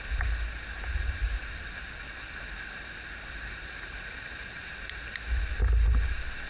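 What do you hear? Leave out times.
Flowing stream water heard close to the surface as a steady rushing.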